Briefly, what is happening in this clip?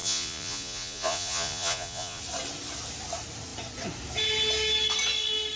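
Steel ladle clanking and scraping against a wok over a gas burner, with a string of sharp clanks, over hot oil sizzling and frying.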